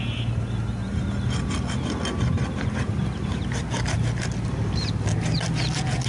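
Knife scraping scales off a hand-held fish in a quick series of short rasping strokes, starting about a second in. A few short high chirps come near the end.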